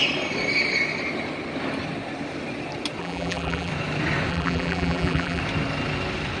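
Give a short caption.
Steady city street and traffic noise.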